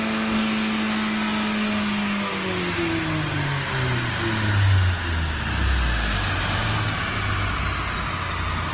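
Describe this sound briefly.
Turbocharged four-cylinder of a 2011 Hyundai Genesis Coupe 2.0T with a GT28 turbo, run under load on a dyno.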